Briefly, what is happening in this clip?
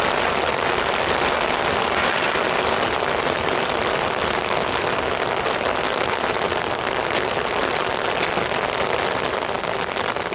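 Steady hiss of rain, with the departing Eurocopter EC135 P3 twin-turbine helicopter fading into the distance.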